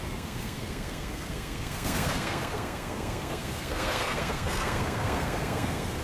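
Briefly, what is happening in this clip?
Thunderstorm: a dense, steady hiss with rolling thunder swelling and fading several times.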